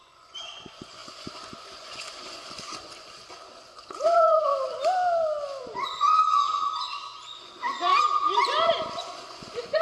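Dog whining in a run of loud, high cries that rise and then fall in pitch, starting about halfway in, with one longer held whine and then a few short rising ones near the end. These are the nervous vocal cries of a first-time swimmer, over splashing water as the dog moves through the shallows.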